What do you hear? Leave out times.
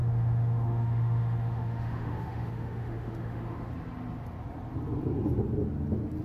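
A motor vehicle engine running with a steady low hum.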